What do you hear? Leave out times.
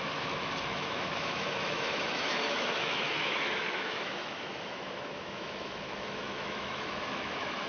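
PKP class SU45 diesel-electric locomotive running light past at speed.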